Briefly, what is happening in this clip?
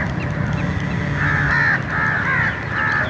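Birds calling: a run of about nine short, repeated calls in quick succession, the first one the loudest.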